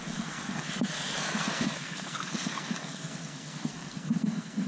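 Small waves lapping at the edge of a calm sea, with light wind and a few faint clicks, one sharper about a second in.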